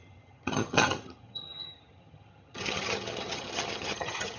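Sharp metal clicks and knocks from a steel pressure cooker being closed and set on the gas stove, loudest about a second in. From a little under three seconds in comes a steady hiss of tap water with scattered light clatter, running onto okra in a steel colander.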